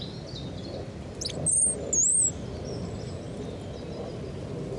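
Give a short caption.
A small songbird twittering in thin, high phrases over steady low background noise.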